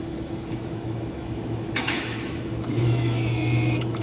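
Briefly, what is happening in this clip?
Vehicle lift being lowered: a steady mechanical hum.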